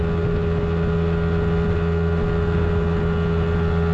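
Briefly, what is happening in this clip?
Johnson 50 hp outboard motor running steadily at high speed, with the rush of the boat's wake and spray. The engine note holds an even pitch throughout.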